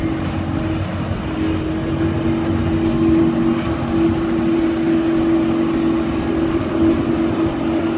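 A boat's engine running steadily: a continuous drone with a held hum over a wash of noise.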